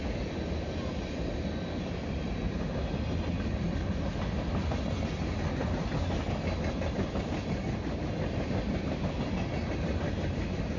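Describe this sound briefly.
Freight train cars rolling past close by: a steady rumble of steel wheels on rail with a dense run of wheel clicks, as a mixed string of flatcars, tank cars and covered hoppers goes by.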